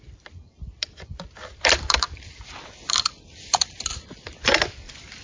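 Sharp metal clicks and clacks from a Cobray Terminator 12-gauge single-shot shotgun's action being worked by hand, about half a dozen spread irregularly over a few seconds, the loudest in the middle.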